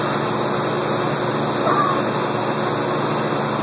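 Water rushing steadily into an underwater treadmill tank as it fills, cutting off suddenly at the very end.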